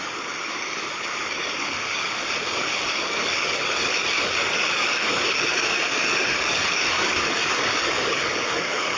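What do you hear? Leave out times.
Floodwater churned and thrown aside by a Jeep Grand Cherokee WJ driving through a flooded dirt road: a steady rushing splash.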